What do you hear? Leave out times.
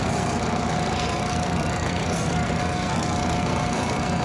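Inside a MAZ 105 articulated city bus under way: steady engine and road rumble with a constant high-pitched whine that holds one note.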